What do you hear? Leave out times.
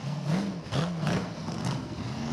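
Rock bouncer race buggy engine revving hard up and down over and over as the buggy climbs a steep rocky hill.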